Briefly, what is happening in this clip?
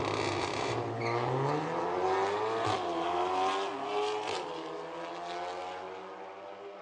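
A VW Golf R mk7 and a Mercedes A-class hatchback launching hard from a standing start, side by side. The turbocharged four-cylinder engines rise in pitch through two or three quick upshifts.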